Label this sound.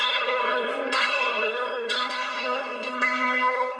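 church bell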